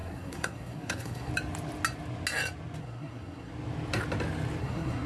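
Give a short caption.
Metal utensils clinking and scraping against a clay pot as cooked cucumber pieces are tipped in from a pressure cooker and stirred with a ladle into the boiling sambar.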